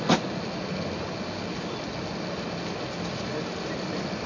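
Steady engine and rolling noise inside the cabin of an Airbus A380 moving slowly on the ground, with one sharp knock about a third of a second in.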